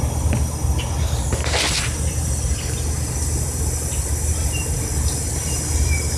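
Outdoor ambience: a steady low rumble on the microphone under a high hiss, with a few faint, short bird chirps and one brief rushing burst about one and a half seconds in.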